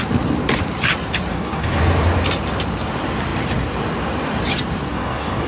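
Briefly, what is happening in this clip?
Scattered knocks and scuffs of a wooden board and footsteps on a box truck's cargo floor as junk is unloaded.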